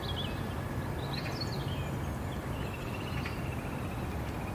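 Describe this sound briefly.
Many short bird calls and chirps scattered throughout, over a steady low rumble.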